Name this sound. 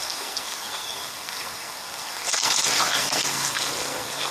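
dog claws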